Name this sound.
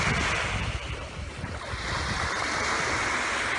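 ocean waves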